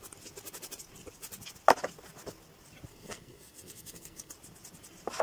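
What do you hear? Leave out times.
Paintbrush bristles stroking water-based enamel onto cardboard pieces: a faint scratchy brushing.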